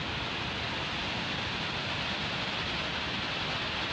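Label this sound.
waterfall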